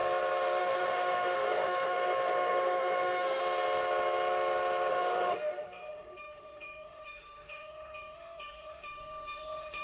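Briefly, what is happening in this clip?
Rio Grande K-36 No. 484, a narrow-gauge 2-8-2 steam locomotive, working slowly with a rhythmic exhaust chuff.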